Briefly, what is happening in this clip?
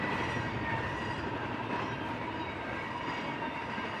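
Double-stack intermodal freight cars rolling past on steel rails: a steady rumble and rattle of wheels, with a sustained high-pitched squeal of wheels against the rail.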